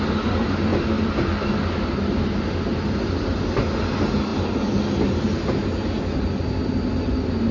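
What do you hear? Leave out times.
Passenger train cars rolling past close by, heard from an open coach doorway as a loud, dense rumble and rattle.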